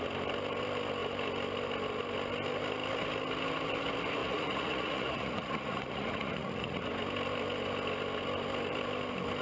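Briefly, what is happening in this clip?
Go-kart engine running hard, close up from on board.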